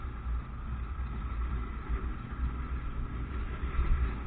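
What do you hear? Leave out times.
Riding a motorcycle in town traffic: steady low wind and road rumble with engine noise, and other vehicles passing.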